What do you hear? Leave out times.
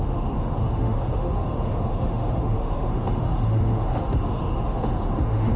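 Steady in-cabin road noise of a car driving fast on a wet motorway in heavy rain.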